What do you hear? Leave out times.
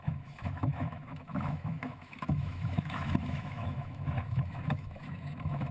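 Wind buffeting the microphone and water splashing and slapping against the hull of a small Sabot sailing dinghy as it pounds through choppy waves.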